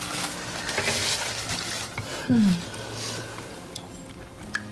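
Soup being ladled and stirred, with spoons scraping and clinking on china plates. About halfway through comes one short, louder low sound that falls in pitch, and near the end a few light clicks.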